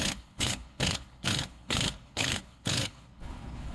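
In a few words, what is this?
impact wrench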